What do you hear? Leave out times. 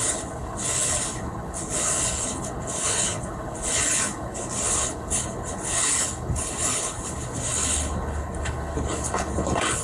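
Hands handling a plastic power adapter, its cable and an LED tower's base on a desk.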